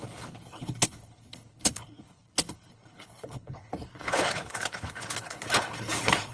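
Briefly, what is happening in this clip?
Clear plastic vapour-barrier sheet crinkling and rustling as it is pulled up and smoothed against a wall, with a dozen or so sharp clacks from a handheld fastening gun tacking it in place.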